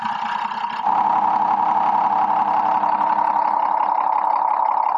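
Cummins ISC inline-six diesel engine of a motorhome idling steadily, heard close up at the open rear engine bay, with a steady high hum over it. About a second in the sound shifts slightly and gets a little louder.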